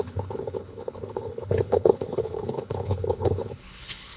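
A small 60 mm plastic PC fan being worked and pressed into a heatsink's fan frame by hand: a quick run of small plastic clicks and knocks that stops shortly before the end.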